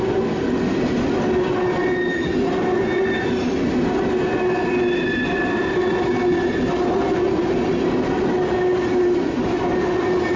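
Empty tank cars of a freight oil train rolling past at a steady loud level, their steel wheels squealing on the rails in drawn-out tones that come and go over the running noise.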